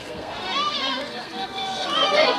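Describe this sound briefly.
Several distant voices of soccer players and spectators calling and shouting over one another, with no clear words.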